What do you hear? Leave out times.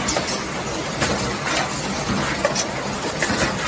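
Rectangular tin can making line running: a steady machine hum under frequent, irregular metallic clinks and clacks of tin cans and tooling on the conveyor and seamer.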